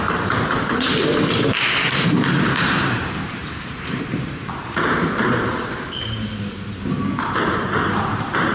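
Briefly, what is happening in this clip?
Table tennis ball clicking rapidly and irregularly, struck back and forth with rubber-covered bats and bouncing on the table during rallies.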